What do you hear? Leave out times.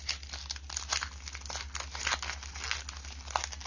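Foil Pokémon booster pack being torn open and crinkled by hand.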